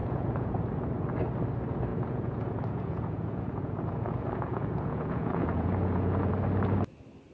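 Vehicle driving along a gravel road: a steady low engine and tyre rumble with scattered small crackles of gravel, cutting off suddenly about six and a half seconds in.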